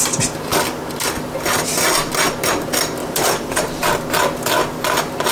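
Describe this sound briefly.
Table knife spreading butter on toasted bun halves.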